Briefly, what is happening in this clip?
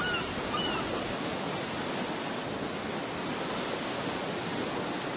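Steady wash of sea surf, an even rushing noise.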